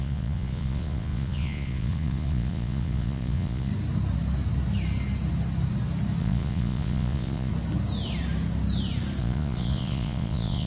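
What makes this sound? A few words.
animal call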